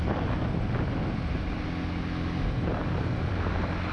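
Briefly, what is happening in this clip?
Big Boy SuperLight 200cc motorcycle's single-cylinder engine running steadily at road speed, mixed with heavy wind noise on the microphone from riding.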